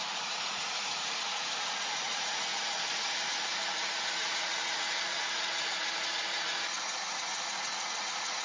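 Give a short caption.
High-speed wood router, serving as a tool post grinder, running loudly while its stone grinds the jaws of a turning lathe chuck: a steady whine with grinding noise.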